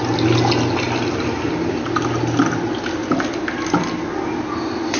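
Lassi poured from a blender jug into a glass, a thick stream splashing as the glass fills. There are two short clicks partway through and a steady low hum behind.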